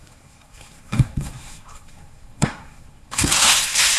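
Trading cards being handled over the table: a few soft knocks, then from about three seconds in a loud crinkling rustle.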